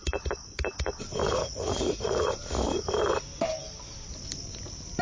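Stone roller of a traditional grinding slab (ammikal) working raw turmeric into paste: a few sharp stone-on-stone knocks, then about four rhythmic scraping grinding strokes back and forth. Insects chirr steadily behind, and a single ringing clink comes near the end.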